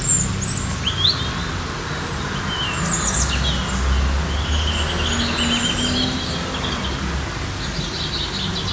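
Small birds chirping faintly now and then over a low steady rumble, which swells a little midway.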